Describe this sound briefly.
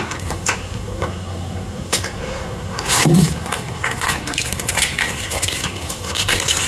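Shells of boiled chicken-embryo eggs cracking and being picked off by fingers: a string of small crisp crackles and clicks.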